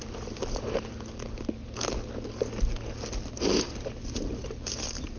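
Footsteps crunching on dry ground and through dry brush, with rustling and crackling of dry stems, in irregular bursts; one sharper, louder crunch about three and a half seconds in.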